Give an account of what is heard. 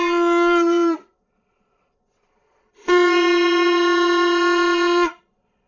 Sound effects > Objects / House appliances
HORNCele-Blue Snowball Microphone, CU Vuvuzuela, Blowing Nicholas Judy TDC
A vuvuzuela blowing.
blow, Blue-brand, Blue-Snowball, toot, vuvuzuela